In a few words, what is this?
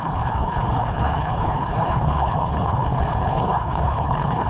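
wind noise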